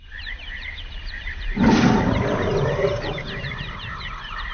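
A steady chorus of rapid, high chirping frog calls, with a loud roar bursting in about two seconds in and fading away over the next second or so.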